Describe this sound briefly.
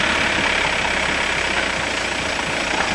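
Car engine and tyre noise heard from inside the cabin while driving, a steady low hum under an even hiss with no change in pitch.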